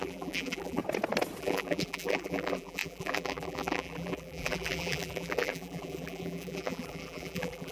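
Irregular clicks and knocks of a CRT television's plastic rear housing being handled and pulled off as the set is taken apart.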